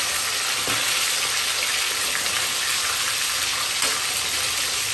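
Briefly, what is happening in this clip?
Marinated chicken wings deep-frying in hot oil in an iron kadai.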